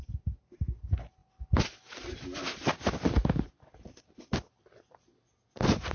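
Close rustling and soft thumps of a hand rubbing a tabby cat's fur against the bedding. They come in irregular bursts, densest between about one and a half and three and a half seconds in, with one loud burst near the end.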